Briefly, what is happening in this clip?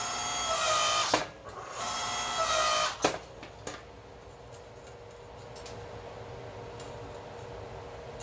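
Electric 4–5 ton log splitter, converted to a forge press.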